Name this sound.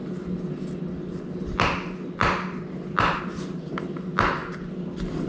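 screwdriver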